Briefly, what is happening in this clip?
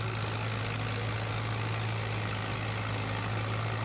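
Small Allis-Chalmers tractor engine running steadily under load as it pulls a weight-transfer sled.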